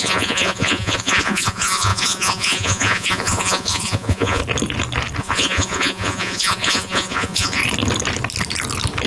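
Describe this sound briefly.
A person chewing raw Hanwoo beef close to the microphone: a steady run of small wet clicks and smacks of mouth and teeth on soft raw meat.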